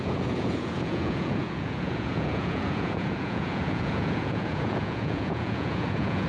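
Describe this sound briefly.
Motorcycle engine running at riding speed, mixed with steady wind buffeting the microphone and road noise.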